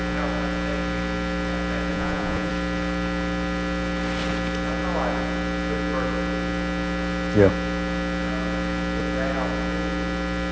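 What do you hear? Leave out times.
Steady electrical mains hum with many overtones, under faint, distant speech from someone away from the microphone.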